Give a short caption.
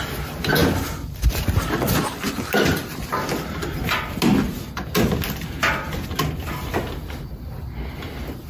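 Irregular small clicks, taps and rustles of hands and a screwdriver working thermostat wire into the terminal block of a boiler zone switching relay, with a few louder knocks.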